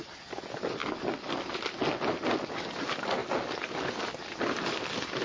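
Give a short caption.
Woven plastic sack crinkling and rustling as it is folded and gathered up around a pile of shredded plant material.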